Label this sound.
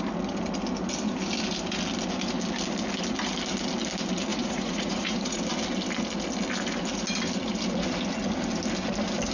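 sizzling butter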